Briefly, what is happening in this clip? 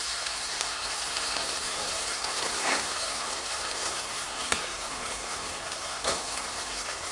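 Sauce sizzling in a nonstick frying pan while a steel spatula stirs and scrapes through it, with a few sharp knocks of metal on the pan.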